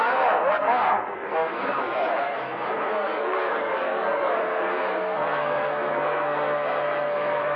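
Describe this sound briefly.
CB radio receiver on channel 28 picking up distant skip.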